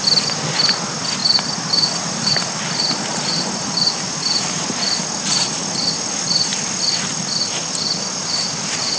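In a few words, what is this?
cricket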